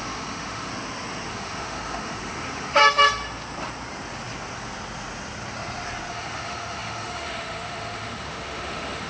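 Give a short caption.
Concrete mixer trucks' diesel engines running as they drive past, with trumpet air horns sounding.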